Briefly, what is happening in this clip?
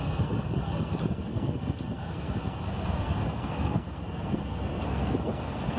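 Wind buffeting the microphone outdoors: a steady, flickering low rumble.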